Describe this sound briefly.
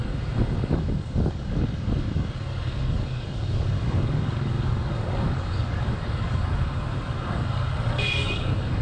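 Motorbike on the move: a steady low rumble of engine and road noise.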